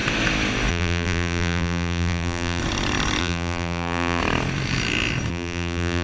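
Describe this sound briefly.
Suzuki DR-Z400SM supermoto's single-cylinder four-stroke engine under race riding, heard from the rider's helmet: the revs climb and fall again and again with gear changes, braking into corners and accelerating out.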